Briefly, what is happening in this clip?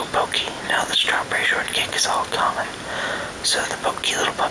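A man whispering steadily in short phrases.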